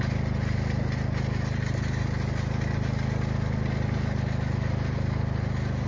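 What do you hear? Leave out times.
Craftsman lawn tractor engine running steadily under load, towing a homemade wooden land plane that scrapes and grinds across loose gravel.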